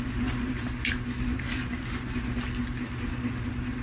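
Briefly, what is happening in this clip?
Paper liner crackling and rustling as a pizza slice is pulled apart by hand.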